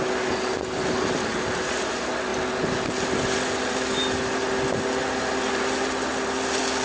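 Wood-chip trailer unloading by its hydraulic chain floor conveyors: a steady engine-and-hydraulic drone over the rush of chips spilling out of the rear. A few sharp knocks stand out, the clearest about half a second in and about four and a half seconds in.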